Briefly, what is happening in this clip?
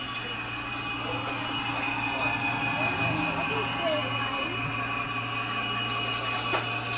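Electric model train running around a layout's track.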